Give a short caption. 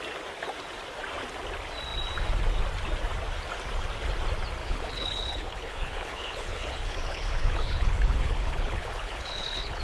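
Steady outdoor wash of wind and rippling river water.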